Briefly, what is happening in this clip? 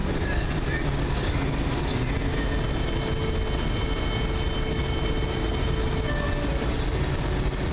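Steady loud rumble and hiss inside a semi-truck's cab at highway speed: engine, tyre and wind noise with no breaks.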